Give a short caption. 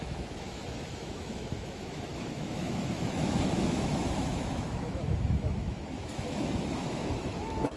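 Sea waves breaking and washing onto a stony beach.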